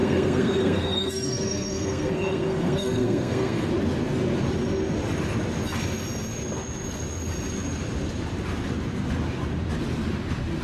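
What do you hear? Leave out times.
Norfolk Southern freight train's open hopper and gondola cars rolling past, with a steady rumble of steel wheels on rail.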